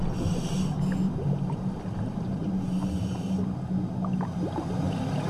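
Underwater scuba sound: a steady low hum with two bursts of bubbling hiss, about a second each, from a diver's exhaled regulator bubbles, one near the start and one around the middle.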